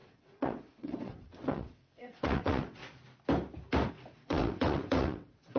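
Claw hammer driving a finish nail into a small wooden tray frame: about a dozen sharp taps, a few light ones spaced out at first, then quicker, harder strikes in the second half.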